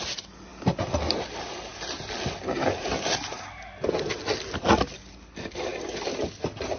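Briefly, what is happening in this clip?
Dry leaves and gutter debris crinkling and rustling as a hand grabs and pulls them out of a roof gutter, with occasional sharp knocks.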